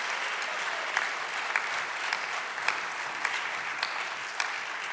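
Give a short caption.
Audience applauding.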